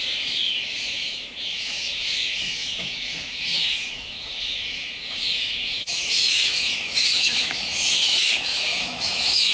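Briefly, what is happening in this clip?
Many small birds chirping and singing at once: a dense chorus of quick, overlapping high calls.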